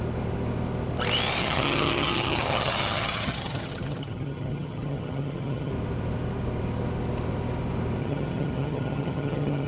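A steady low machine hum, with a loud rushing hiss that starts about a second in and lasts about three seconds.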